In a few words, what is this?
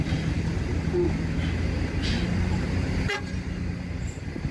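truck engine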